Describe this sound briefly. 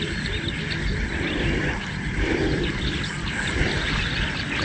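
Wetland wildlife chorus: many small overlapping chirps and trills of calling animals keep up steadily, with an occasional faint click.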